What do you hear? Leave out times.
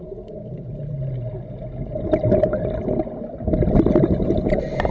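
A scuba diver breathing through a regulator underwater.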